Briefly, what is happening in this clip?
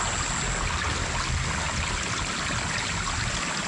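Steady rushing and trickling of water flowing in a small, shallow irrigation stream.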